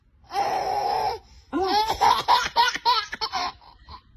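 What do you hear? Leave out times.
Baby laughing hard in repeated bouts: quick strings of short ha-ha sounds alternating with longer squealing laughs whose pitch rises and falls, with brief pauses for breath between bouts.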